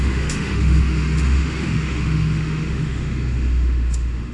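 Low, steady rumble of a running motor vehicle engine, dying away near the end, with a few faint light clicks.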